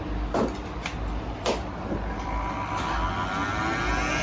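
Two clicks as a Simco ionizing air blower is switched on, then its fan motor starts and spins up, with a faint whine rising in pitch.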